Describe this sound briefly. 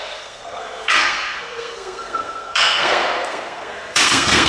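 Iron barbell and weight plates clanking, six sharp metallic clanks at uneven intervals, each ringing out briefly.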